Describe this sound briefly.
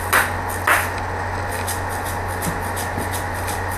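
Asalato (kashaka) being played: the two shells on each cord clack against each other in a rhythm.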